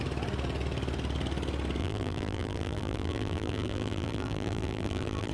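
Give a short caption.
Ship's engine running steadily, a constant low drone that does not change.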